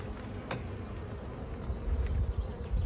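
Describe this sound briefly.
Honey bees buzzing around an open hive, with a few light knocks from handling the hive and tools.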